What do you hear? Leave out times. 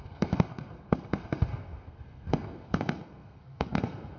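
Aerial firework shells bursting overhead in a rapid, irregular series of sharp bangs.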